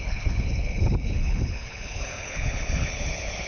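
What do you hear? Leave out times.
Compressed gas hissing from a cylinder valve into a balloon used as a fishing float as it is filled. A steady loud hiss, with a faint high whistle in it that slowly drops in pitch.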